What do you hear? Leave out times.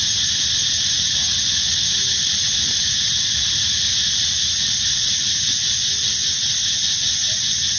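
A steady, loud chorus of insects: an unbroken high-pitched drone that doesn't vary.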